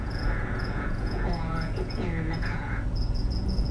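Crickets chirping in short, evenly repeated pulses, fading in the middle and strong again near the end, with a television programme's voices faintly underneath.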